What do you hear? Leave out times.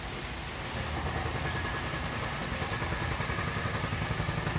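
Steady rain falling.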